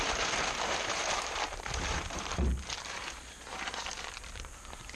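Rustling and handling noises close to the microphone, with one heavy thud about two and a half seconds in, then quieter rustling.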